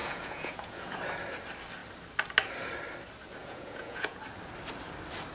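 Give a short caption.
Leather holster and small hand tools handled on a workbench.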